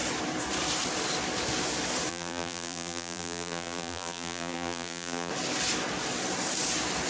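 Soft rustling of a paper napkin being handled and wiped across a table, in a few short patches, over a steady low room hum. There is one sharp click about four seconds in.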